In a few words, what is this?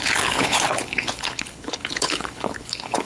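chewing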